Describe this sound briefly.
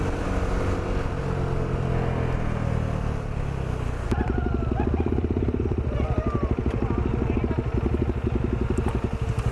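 Motorcycle engine pulling away.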